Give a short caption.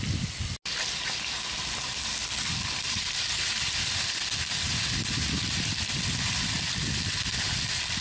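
Chicken gizzards sizzling on a hot stone plate over a wood fire: a steady frying hiss with small scattered crackles and pops.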